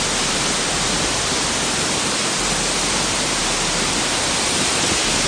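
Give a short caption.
Steady rush of a waterfall and white water, with a few faint knocks.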